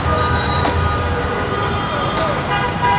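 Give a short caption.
Street traffic with vehicle horns honking.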